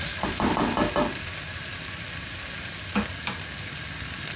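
Wooden spoon stirring chicken pieces in a pressure cooker, scraping and knocking against the pot: a quick run of knocks in the first second, and two more about three seconds in, over a faint sizzle of frying.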